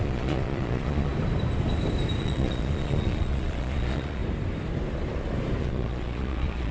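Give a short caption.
Heavy road traffic at close range: the diesel engines of container trucks rumbling steadily, mixed with motorcycle engines, with a few brief faint high squeaks.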